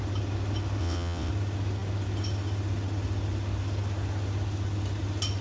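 Steady low hum, with a few faint light clicks now and then.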